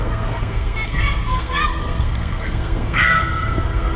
a walk in the inner circle from right to left